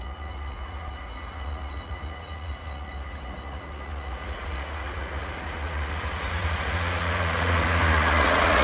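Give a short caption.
Low, steady rumble of DB Schenker class 6400/6500 diesel locomotives running light as they approach.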